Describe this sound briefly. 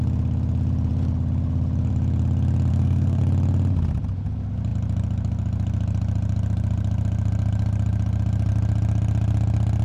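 Motorcycle engine running steadily while riding at road speed.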